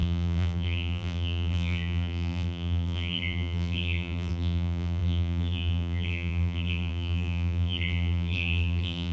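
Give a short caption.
Outdoor ambience: a steady chorus of short, high chirps repeating without pause, over a low steady hum.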